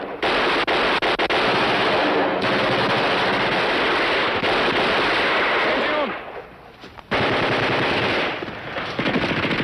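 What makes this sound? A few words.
machine gun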